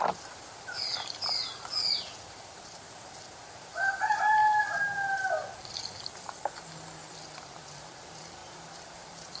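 A rooster crows once, a long call of nearly two seconds, starting about three and a half seconds in. Before it come two sharp knocks and a few short, high, falling bird chirps.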